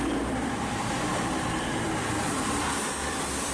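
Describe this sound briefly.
Class 158 diesel multiple units idling at a station platform, a steady engine hum.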